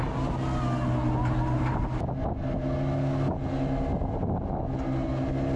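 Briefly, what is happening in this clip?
Passenger motorboat's engine running steadily at speed, with water rushing and splashing along the hull.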